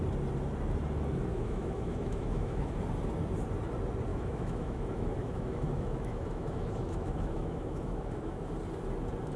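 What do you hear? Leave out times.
Car's engine and tyre noise running steadily, heard from inside the cabin while it drives along a highway.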